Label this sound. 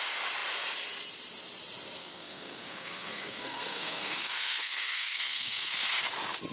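tyre air leak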